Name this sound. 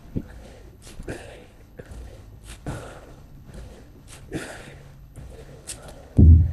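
breathing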